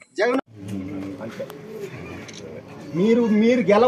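People talking in the open air: a man's voice over low background chatter, with clear speech again near the end.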